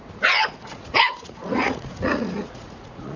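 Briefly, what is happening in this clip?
Golden retriever puppies giving a string of short, high barks and yips, about five in all.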